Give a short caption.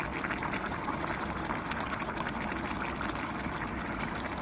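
Watery kachri and cluster-bean curry bubbling steadily in its pot on medium heat: an even boiling hiss with fine crackles as the gravy cooks down and thickens.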